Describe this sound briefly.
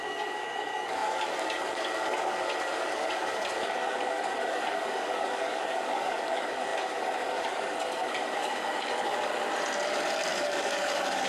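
Mini lathe running under power feed from the leadscrew, taking a slow finishing cut on the bolt's head diameter, with a steady high whine.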